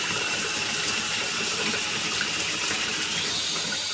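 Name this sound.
water faucet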